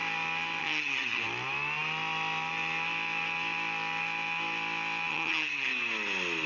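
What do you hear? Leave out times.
Zenoah Komatsu G3K brush cutter's 33cc two-stroke engine revved to high speed.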